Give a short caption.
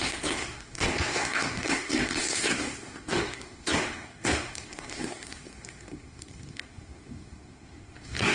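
Hands squishing and stretching glossy slime studded with small beads: wet crackling and squelching, broken by sharp pops as trapped air pockets burst.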